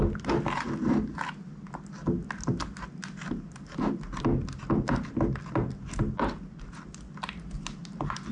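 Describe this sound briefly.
Slime being squished, stretched and folded by hand, making irregular rapid clicks and pops.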